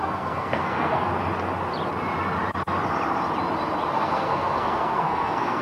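Steady rushing outdoor background noise with a few faint bird chirps in the middle.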